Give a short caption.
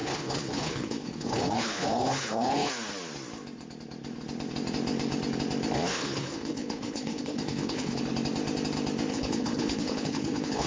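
Husqvarna 236 X-Torq two-stroke chainsaw running with its air filter off.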